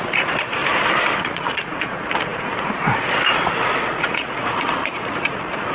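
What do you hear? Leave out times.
Irregular small clicks and taps of hand tools and wire terminals being handled during wiring work, over a steady low background hiss.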